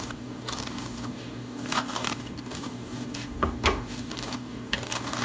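Seeds and stringy pulp being scraped and torn out of a halved raw spaghetti squash: faint, intermittent scraping and rustling, with a light knock a little under four seconds in.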